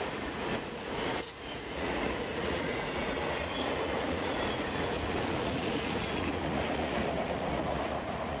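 Freight train cars, autoracks and then double-stack container cars, rolling past: the steady rumble and clatter of steel wheels on the rails, dipping briefly about one and a half seconds in.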